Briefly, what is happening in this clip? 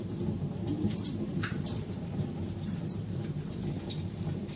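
Wood fire crackling: irregular small pops and snaps over a steady low rumble.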